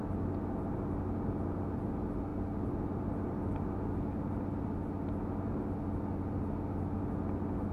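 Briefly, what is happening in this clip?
Steady engine and tyre noise inside a car cruising at speed on a motorway, with a constant low hum.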